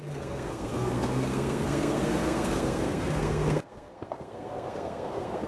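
Surf washing over rocks with heavy wind buffeting the microphone: a loud rush with a low hum in it, which cuts off abruptly about three and a half seconds in to quieter surf and wind.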